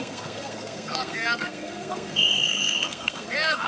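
A sports whistle gives one short, steady, high-pitched blast of about half a second, a little past halfway through.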